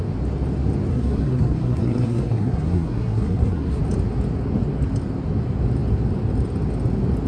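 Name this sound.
car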